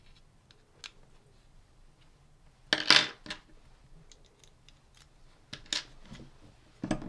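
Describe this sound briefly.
Clicks and clatters of hand-disassembly on a 3D printer's plastic extruder housing: an Allen key working in the screws, small screws set down, and plastic parts knocking together.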